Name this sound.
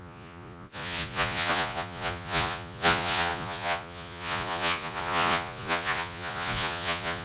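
paper bag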